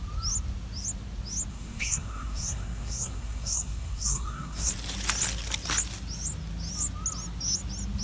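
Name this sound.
baby bird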